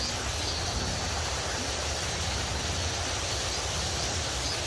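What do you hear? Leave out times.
Shallow mountain stream running over rocks: a steady rush of water with a low rumble under it, and a faint, rapidly repeated high chirping in the background.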